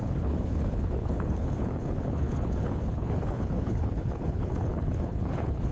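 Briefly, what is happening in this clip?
Wind buffeting the microphone of a vehicle moving at road speed, a steady rushing noise with a low rumble of engine and tyres underneath.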